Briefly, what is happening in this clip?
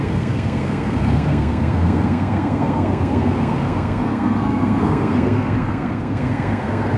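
Steady city street noise with road traffic: cars passing and a general urban hum.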